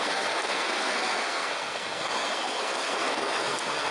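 Small waves washing onto a sandy beach: an even rushing that eases a little midway and swells again.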